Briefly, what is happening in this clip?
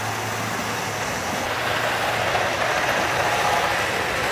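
OO-gauge model trains running on the track: a steady whirr and rumble of motor and wheels that swells as a train draws near.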